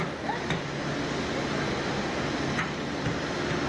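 Steady drone of factory machinery running, with a low hum, broken by about three short sharp knocks, two near the start and one a little under three seconds in.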